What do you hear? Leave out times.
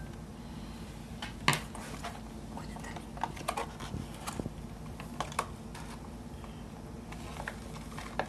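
A spoon scooping iron oxide powder and knocking against its containers.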